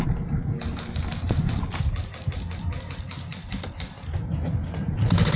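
Airsoft guns firing full-auto: a long string of sharp clicking shots, about ten a second, then a louder, faster burst of just under a second near the end.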